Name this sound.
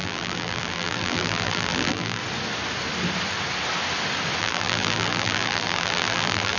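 rain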